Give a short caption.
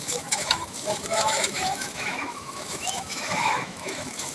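Dry sand-cement lump crumbling between the fingers, gritty sand and grit pouring and pattering onto cement bars in many small crackles. Faint voices are heard in the background.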